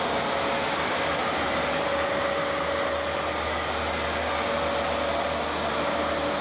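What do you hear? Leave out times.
Vax Platinum Power Max carpet washer's suction motor running, a noisy steady rush with a steady high whine over it.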